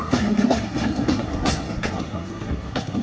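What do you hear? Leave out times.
Two narrow-gauge steam locomotives, the green 'Alpha' leading, double-heading a train of wooden coaches past, growing louder as they near. Wheels and couplings make dense clicks and clanks.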